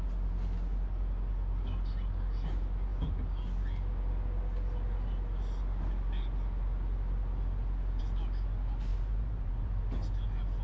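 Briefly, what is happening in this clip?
Steady low rumble of idling vehicle engines, with faint, indistinct voices now and then.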